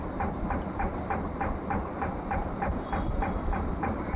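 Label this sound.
ticking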